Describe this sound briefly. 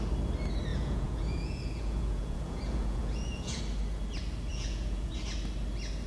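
Newly hatched peregrine falcon chicks peeping.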